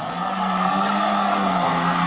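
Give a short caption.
Pickup truck doing a burnout.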